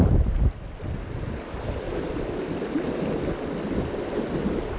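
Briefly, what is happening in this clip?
Fast river current rushing and splashing, with wind buffeting the microphone in uneven gusts.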